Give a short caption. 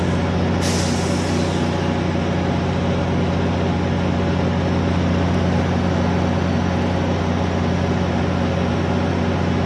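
A GO Transit MP40PH-3C locomotive's EMD 710 diesel prime mover running steadily and loud at close range, with a deep, even drone.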